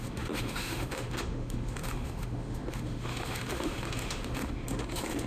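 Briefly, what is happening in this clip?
Plastic fish-shipping bags rustling and crinkling as they are handled and set into a styrofoam-lined shipping box.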